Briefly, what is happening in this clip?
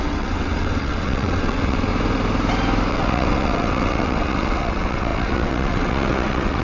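Honda Africa Twin motorcycle under way, its parallel-twin engine running steadily with road and wind noise.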